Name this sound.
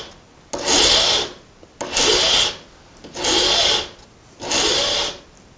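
file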